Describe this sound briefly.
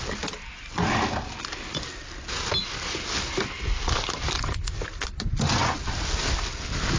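Plastic garbage bags rustling and crinkling as they are pulled about, with irregular clinks and knocks of glass bottles and aluminium cans against each other.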